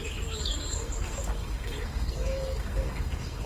Soundscapes > Nature
A recording of water flowing through a stream in a residential area.
ambience, car, Field, flowing, recording, residential, stream, traffic, water